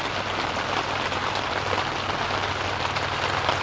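Heavy rain falling steadily on the tent, heard from inside as an even patter on the fabric.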